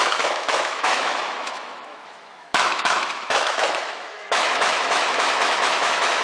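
Heavy gunfire: shots fired in rapid succession in three volleys, the last and densest starting about four and a half seconds in.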